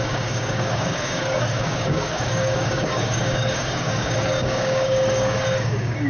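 Cordless stick vacuum cleaner running steadily while its floor head is pushed over carpet, with a few sharp clicks.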